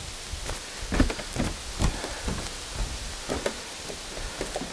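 Irregular footsteps and scuffs of shoes on bare rock, with faint rustling.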